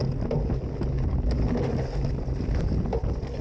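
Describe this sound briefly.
Mountain bike riding down a dirt singletrack, heard from a camera on the bike: wind buffeting the microphone over a steady rumble of the tyres on the trail, with frequent rattles and knocks from the bike.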